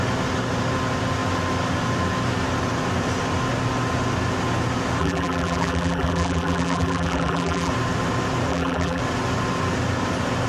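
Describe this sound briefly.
Loud ventilation fan inside an inclined elevator car, a steady rush of air with a steady hum in it.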